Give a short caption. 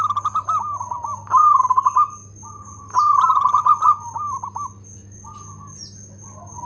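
Zebra dove (perkutut) singing.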